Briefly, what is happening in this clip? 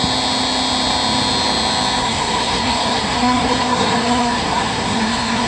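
CNC engraving machine's spindle running, its bit engraving a wooden board: a steady mechanical whine with several fixed tones over the cutting noise.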